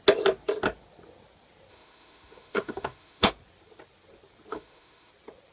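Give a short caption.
Irregular sharp knocks and clicks of hard parts being handled and set down.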